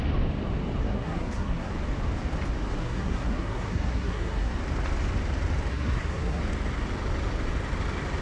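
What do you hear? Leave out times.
City street traffic: a steady low rumble of passing vehicles, with a few brief sharp clicks.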